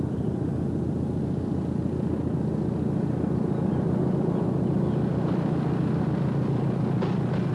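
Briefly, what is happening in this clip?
A Hastings diesel-electric multiple unit approaches and passes close by. Its diesel engine is working under power and grows steadily louder.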